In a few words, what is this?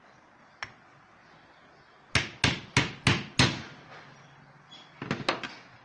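hammer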